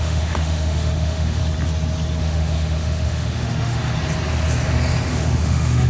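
Steady low mechanical hum, with a faint higher whine above it that fades out near the end, and a single sharp click about half a second in.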